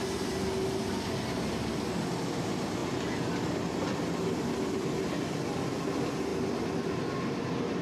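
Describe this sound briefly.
Plastic extrusion blow-moulding machine running with a steady mechanical noise and hiss.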